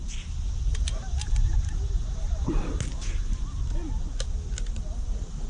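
.22 LR rimfire rifle shots: three sharp cracks about three seconds apart, one at the start, one about halfway and one near the end. Fainter clicks fall between them over a low rumble.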